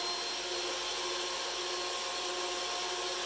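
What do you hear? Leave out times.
DeWalt benchtop thickness planer running loud.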